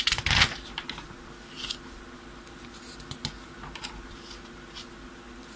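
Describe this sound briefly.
Paper pages of a school notebook being turned by hand.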